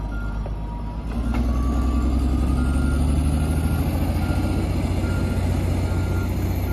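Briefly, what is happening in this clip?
Komatsu D85EX bulldozer's six-cylinder turbodiesel working under load: a deep rumble that swells and eases as the engine is revved up and down.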